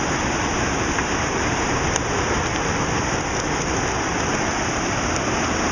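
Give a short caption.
Steady rushing of turbulent whitewater churning past rocks.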